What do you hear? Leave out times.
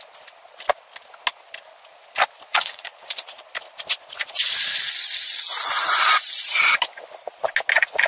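Steel stove parts clinking, rattling and scraping as they are handled on a wooden workbench, in many short sharp knocks.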